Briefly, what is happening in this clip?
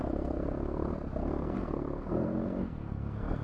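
2022 Yamaha YZ450F dirt bike's 450 cc single-cylinder four-stroke engine under way on a dirt trail, its revs rising and falling again and again as the rider works the throttle.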